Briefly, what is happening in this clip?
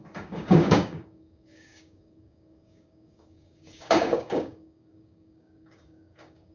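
Hands working dough on a sheet-covered table: irregular rustling and knocking bursts.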